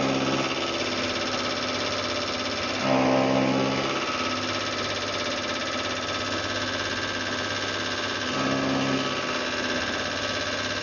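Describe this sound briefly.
Electric chaff cutter running steadily as dry straw is fed by hand into its blades and chopped, a continuous mechanical din of motor and cutting.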